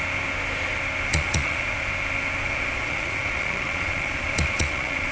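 Two pairs of short sharp clicks, about three seconds apart, like keys or buttons on a computer, over a steady hiss and hum from the microphone.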